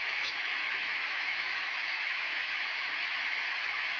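Floodwater rushing past fast, a loud, steady hiss with no break.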